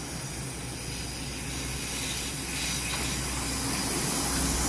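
Three-car DRC diesel railcar set approaching on the line, its diesel engines droning low with wheel-on-rail noise, slowly growing louder as it nears.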